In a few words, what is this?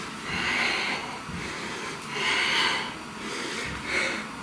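breathing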